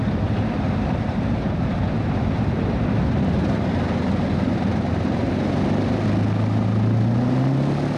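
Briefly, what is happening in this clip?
Lockheed P-38 Lightning's twin Allison V-12 engines running on the ground with propellers turning, a steady engine and propeller drone.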